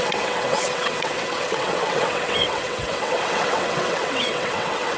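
Water sloshing and splashing as African elephants wade and drink in a waterhole, with two short sharp clicks in the first second or so and a few faint short chirps later.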